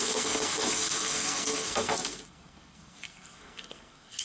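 Kitchen faucet running water onto a PVC pipe in a stainless steel sink: a steady splashing hiss that cuts off about two and a half seconds in. Near the end come a few sharp clicks from a ratcheting PVC pipe cutter being worked on the pipe.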